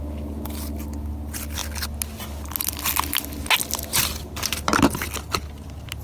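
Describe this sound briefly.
Orange slime being stretched, pulled apart and handled by hand.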